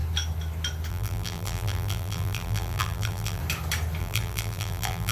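Green peppers stir-frying with miso in a frying pan: a run of quick, irregular clicks and ticks, several a second, over a steady low hum.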